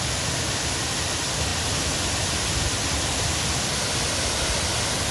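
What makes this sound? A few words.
waterfall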